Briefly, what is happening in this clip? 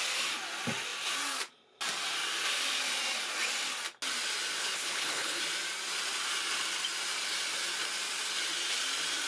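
Cordless drill running, its bit boring into poplar beside an embedded nail to free it for gripping with pliers.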